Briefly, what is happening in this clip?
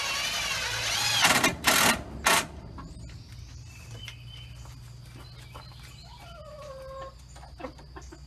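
Chickens clucking softly now and then.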